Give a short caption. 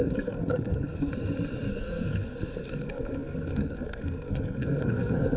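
Muffled underwater noise from a camera's housed microphone: a steady rush and gurgle of moving water, changing in tone abruptly a few times.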